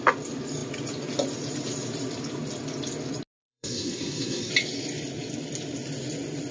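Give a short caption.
Metal spatula scraping and clacking against a stone-coated wok while eggplant stir-fries, with a dozen or so sharp, irregular strikes over a steady sizzle of frying.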